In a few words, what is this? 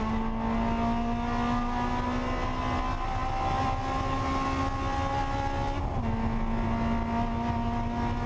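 race car engine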